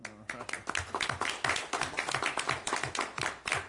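A small audience applauding, with separate hand claps heard in a quick uneven run; it starts about half a second in and fades right at the end.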